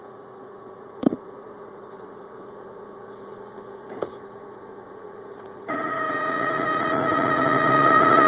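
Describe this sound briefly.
A faint electrical hum with two small clicks.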